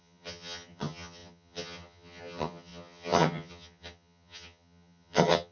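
Hands rummaging through a box of skincare jars and packets: a run of rustles, clicks and knocks, with two louder knocks, one in the middle and one near the end.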